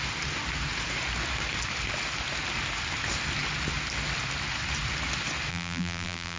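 Steady hiss of rain falling on the forest floor and leaves, with scattered single drops ticking close by.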